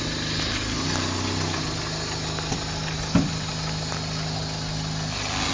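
Car engine running at a steady idle, with one short knock about halfway through.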